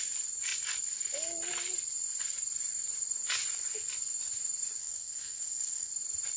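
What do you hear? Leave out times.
Steady high-pitched drone of insects in forest.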